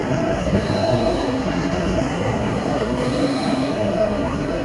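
Tyne and Wear Metro train pulling into the platform, its carriages rolling past with a steady rumble and whine, and two brief high wheel squeals, about a second in and about three and a half seconds in.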